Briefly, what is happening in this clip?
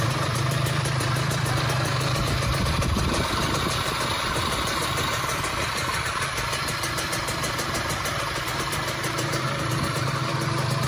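Freshly rebuilt Kawasaki Ninja 150 two-stroke single-cylinder engine running steadily at idle on its first start-up after assembly.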